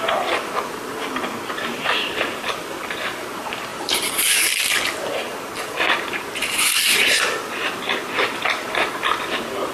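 A person biting into and chewing a crisp apple close to the microphone: two louder crunching bites about halfway through and again a couple of seconds later, with small wet chewing clicks and smacks around them.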